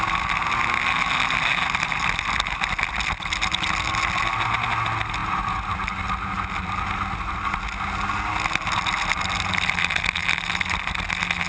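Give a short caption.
Racing go-kart engine running hard through a lap, its pitch climbing and dropping again and again as it accelerates out of corners and lifts into them.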